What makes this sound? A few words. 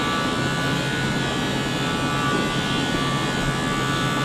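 hair clipper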